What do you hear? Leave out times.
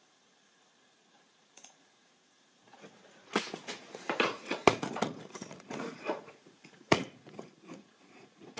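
Two light clicks.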